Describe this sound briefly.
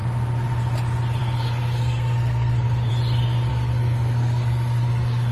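Zoeller submersible sump pump running with a steady low hum, pumping down the flooded footer-drain pit now that its tripped GFCI has been reset. Faint bird chirps over it.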